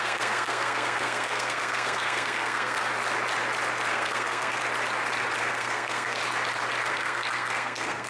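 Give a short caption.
Audience applauding steadily.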